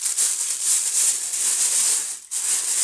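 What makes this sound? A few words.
tissue paper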